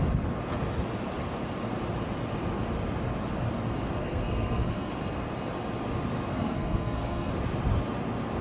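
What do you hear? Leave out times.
Meitetsu 3300-series electric train departing from the platform. It stands running with a steady low hum.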